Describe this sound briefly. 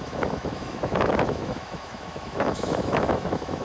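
A Class 66 diesel-electric locomotive's two-stroke EMD V12 engine running as it moves slowly past, with gusts of wind buffeting the microphone. Late on come two short high hisses.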